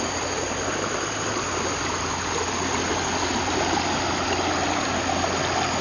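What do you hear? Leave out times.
Fast-flowing hill river running steadily, with a continuous high-pitched insect drone over the rush of water.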